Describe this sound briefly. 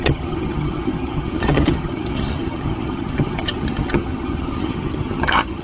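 Sharp clicks and taps of a Phillips screwdriver and hands working the plastic dash trim around a Mitsubishi Lancer's head unit, as its retaining screws come out.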